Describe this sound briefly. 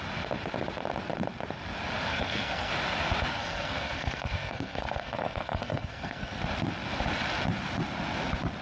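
Aerial fireworks shells bursting one after another, with many sharp bangs.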